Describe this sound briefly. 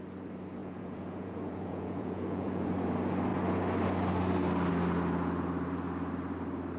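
Audi RS3 8V's inline five-cylinder engine running steadily at low revs through its RS exhaust, heard close to the tailpipes.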